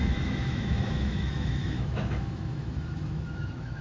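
Sapporo tram 8510-series car with a Mitsubishi IGBT VVVF inverter running: a low rumble of the motors and wheels on rail, with a steady high inverter whine that cuts out about halfway, after which the running noise fades slightly.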